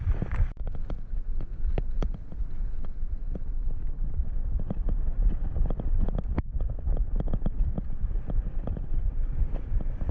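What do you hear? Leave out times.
Wind buffeting an action camera's microphone over the rolling rumble of a mountain bike on a dirt road, with frequent small rattles and knocks from the bike over the bumps. The sound breaks off abruptly a few times.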